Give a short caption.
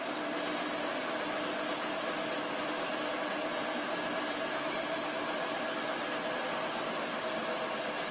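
Vacuum pumps of an aluminium vacuum metallizing plant running: a steady mechanical drone with several fixed tones in it, including a thin high whine.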